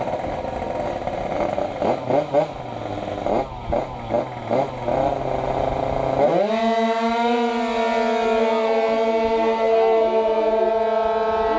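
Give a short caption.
Two-stroke sprint scooter engine revved in quick repeated throttle blips.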